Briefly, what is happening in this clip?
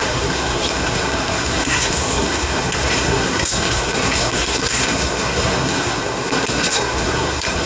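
Knife and fork clicking and scraping against metal serving trays, in scattered small clinks.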